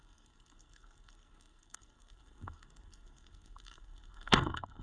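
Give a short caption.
Underwater ambience: a faint hiss with scattered small clicks and crackles.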